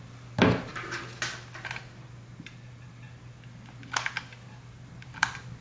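Light handling clicks and knocks: one knock about half a second in, then a few scattered clicks as a hot glue gun's trigger is squeezed to push out sealing wax. A faint low steady hum runs underneath.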